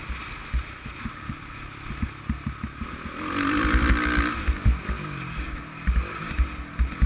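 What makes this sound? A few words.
motocross bike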